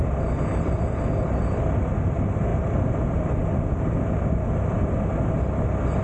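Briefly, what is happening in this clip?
Motorcycle engine droning at a steady cruise, mixed with wind and tyre noise, recorded from on the bike.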